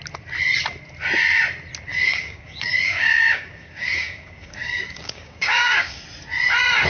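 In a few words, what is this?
parrot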